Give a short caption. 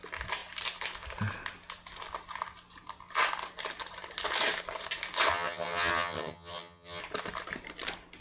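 Crinkling and rustling of a trading card pack wrapper handled and opened by hand.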